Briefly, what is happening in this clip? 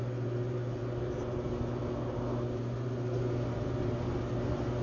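Wood lathe motor running steadily at about 800 RPM, spinning a cloth buffing wheel on the outboard spindle: an even, unchanging hum.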